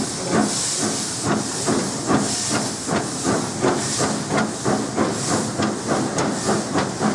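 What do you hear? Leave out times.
GWR King class four-cylinder steam locomotive King Edward II working from the footplate.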